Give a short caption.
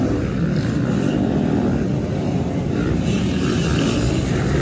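Motocross dirt bike engines running hard in a beach race on sand, their pitch rising and falling as they rev up and shift.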